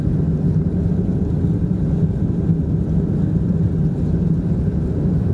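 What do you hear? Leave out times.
Cabin noise of a Boeing 747-200 at takeoff thrust.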